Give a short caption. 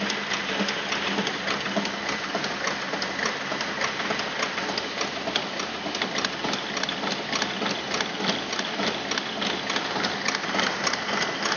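A Rose industrial machine running, its cams, shafts and gears making a steady, fast, even mechanical clatter of ticks.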